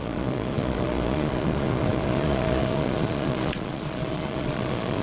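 Steady in-cab drive noise of a DAF XF truck under way on the motorway: a low engine and road rumble with a thin steady whine above it. A single sharp click sounds about four seconds in.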